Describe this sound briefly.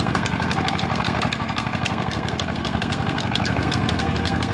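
Single-cylinder diesel engine running steadily under load, driving a tubewell water pump by a flat belt, with its rapid even firing beat.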